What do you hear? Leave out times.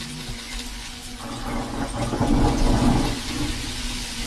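Hands handling a bicycle front wheel as it is fitted into a suspension fork.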